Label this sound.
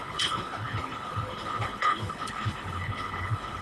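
ring light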